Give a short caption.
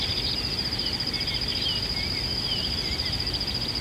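Outdoor ambience of a steady, high-pitched insect trill, with many short chirps and calls of small birds scattered through it.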